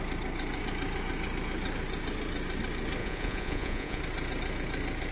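Tractor engine running steadily, without revving.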